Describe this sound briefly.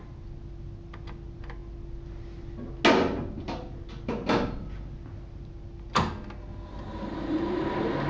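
Boxford metal lathe: a few sharp knocks.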